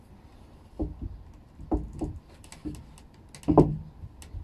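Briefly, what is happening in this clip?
Old cast-iron bench plane shearing thin shavings off a pine board, pushed at an angle across the grain so the blade slices rather than tears the fibres.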